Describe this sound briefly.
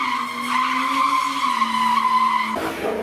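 Car tyres squealing in a sustained high screech as cars drift, over engines revving up and down.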